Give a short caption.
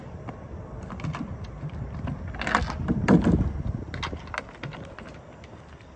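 Skateboard wheels rolling on rough asphalt with a low rumble, broken by several sharp clacks and scrapes of the board.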